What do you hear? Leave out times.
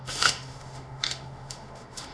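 Tarot and oracle cards being handled: a few sharp snaps and taps as cards are shuffled and laid down, over a steady low hum.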